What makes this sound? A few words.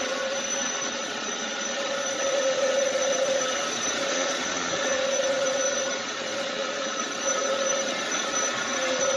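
vacuum cleaner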